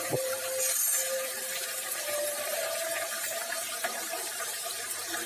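Hot oil sizzling steadily in a steel kadhai as besan-stuffed puris deep-fry on a low flame. A short, louder burst of noise comes about half a second in.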